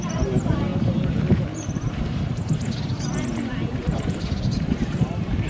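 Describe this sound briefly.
Outdoor park ambience: indistinct voices of people talking at a distance.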